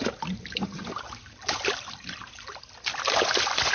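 Splashing and sloshing in shallow muddy water as a hand-caught fish thrashes while it is lifted into a metal pot, with a run of loud splashes about three seconds in.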